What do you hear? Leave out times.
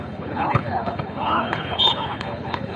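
Crowd of spectators and players calling out and chattering during a volleyball rally, with a few sharp slaps of the ball being struck.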